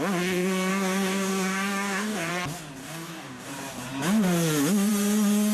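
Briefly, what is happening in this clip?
Two-stroke motocross bike engines held at high revs as riders pass, the pitch dipping and climbing again several times.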